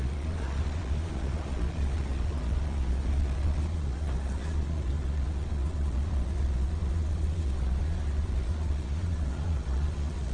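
Steady low rumble of a ferry's engines heard on its enclosed vehicle deck, with water gushing and splashing onto the steel deck.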